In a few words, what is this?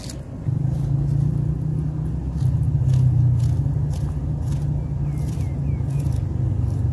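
rumble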